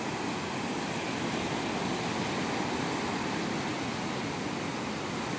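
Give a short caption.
Ocean surf washing onto a rocky beach: a steady rushing wash that swells a little a couple of times as waves break.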